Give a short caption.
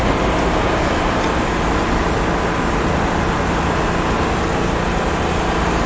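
City street traffic: a steady wash of passing cars and engines.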